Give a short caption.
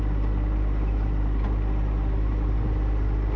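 John Deere 1025R compact tractor's three-cylinder diesel engine running at a steady speed, heard close up as the tractor drives along.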